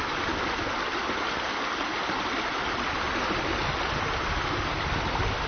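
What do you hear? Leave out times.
Steady rush of running water that fades in after a moment of silence, like water spilling from a pool's sheer descents.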